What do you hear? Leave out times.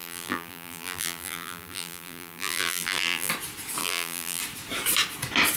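Paper rustling and crinkling in the hands as a glued paper leaf is pressed and wrapped around a rolled-paper stem.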